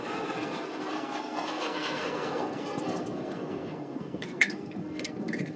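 Distant engine noise of something passing swells over the first few seconds and then eases off. Near the end come several sharp metallic clicks and one louder knock as an aluminium extension ladder is climbed down.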